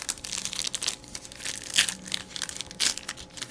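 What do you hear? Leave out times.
Foil trading-card pack wrapper crinkling and tearing as it is opened by hand.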